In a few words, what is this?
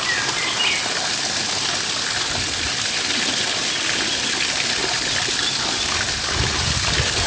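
stream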